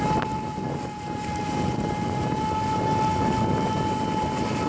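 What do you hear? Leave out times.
Golden Motor 48 V 5 kW brushless electric outboard running at speed with a steady high whine, over the rush of churning wake and wind.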